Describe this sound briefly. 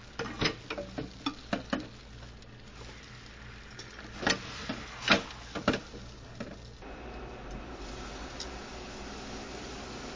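Batter sizzling in a hot Hong Kong egg waffle pan.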